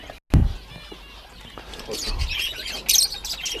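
Caged lovebirds chirping, with many short, high calls, together with a brief knock about half a second in.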